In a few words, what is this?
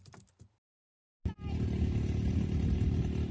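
outboard motor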